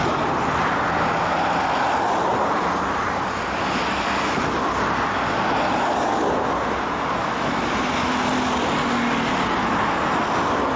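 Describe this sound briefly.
Steady city road traffic running past, with an Ansaldo Breda Sirio tram rolling slowly toward the stop along its tracks.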